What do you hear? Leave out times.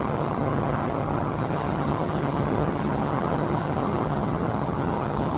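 Steady road traffic noise, an even hum with no distinct events.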